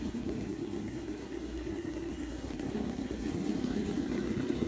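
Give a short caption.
Honda RC213V-S's V4 engine idling steadily through its exhaust, without revving.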